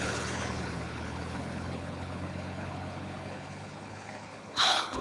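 A car engine running as the car pulls away, its steady hum slowly fading. Near the end there is a sudden short loud noise.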